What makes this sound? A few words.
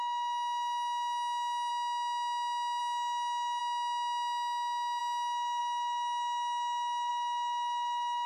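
loudspeaker tone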